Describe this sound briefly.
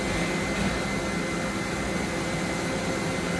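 Makino A51NX horizontal machining center running a program: a steady machine hum with several steady tones as the spindle and axes work.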